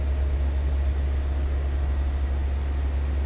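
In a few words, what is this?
rumble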